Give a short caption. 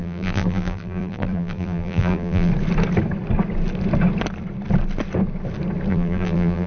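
Kiteboard skimming across waves: continuous water rush and spray against the board, with frequent sharp slaps as it hits chop, and wind buffeting the microphone. Heard close up from the board's deck at water level.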